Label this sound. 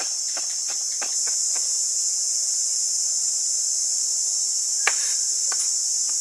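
knife chopping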